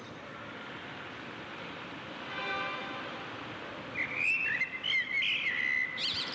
berlin, amsel - antwort von meinem bruder auf bonn altstadt, amsel, juni 2003